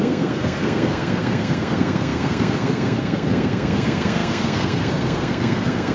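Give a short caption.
Steady rushing of water along the hull of a sailing yacht under motor, mixed with wind noise on the microphone from the boat's own motion through still air.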